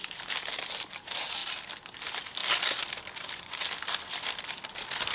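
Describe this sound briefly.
Brown paper takeaway bag being unwrapped by hand: continuous crinkling and rustling of the stiff paper.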